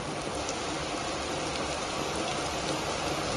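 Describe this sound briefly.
Heavy storm rain pouring steadily: a dense, even hiss that grows slightly louder.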